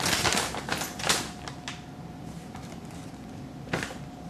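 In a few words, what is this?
paper bag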